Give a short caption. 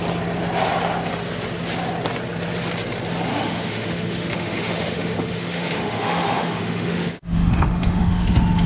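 John Deere tractor engine running steadily while towing a spool of corrugated plastic drain tile, with the pipe rustling and clicking as it unrolls and drags through tall grass.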